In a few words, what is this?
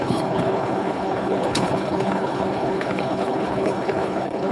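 soldering iron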